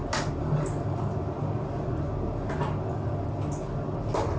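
Tongs clacking and scraping against a cooking pot while noodles are tossed: a sharp clack just after the start and another near the end, with fainter clicks between, over a steady low hum.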